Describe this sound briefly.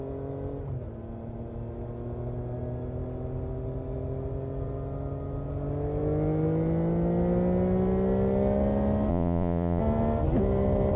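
Triumph Trident 660's 660cc inline three-cylinder engine and exhaust under way.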